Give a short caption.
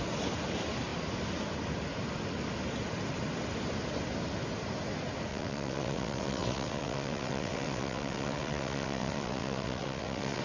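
Steady wash of ocean surf breaking on a sand beach, with wind buffeting the microphone.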